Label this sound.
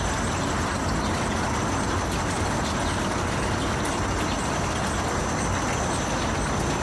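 insects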